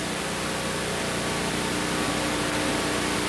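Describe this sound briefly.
Steady background hiss and hum.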